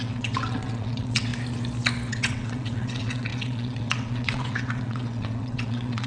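Small wet clicks and crackles of a boiled shrimp being peeled by hand and a lemon wedge squeezed over it, over a steady low hum.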